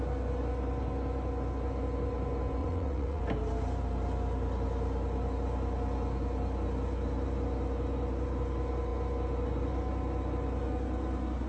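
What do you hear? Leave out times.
Yanmar marine diesel engine idling steadily: a low drone with a steady whine above it.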